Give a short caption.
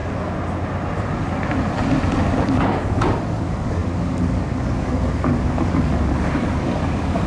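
Railway station platform ambience.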